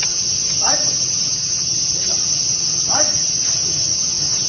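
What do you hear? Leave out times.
A chorus of cicadas, a loud steady drone throughout.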